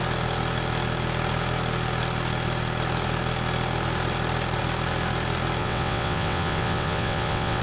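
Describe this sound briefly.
Industrial sewing machine running.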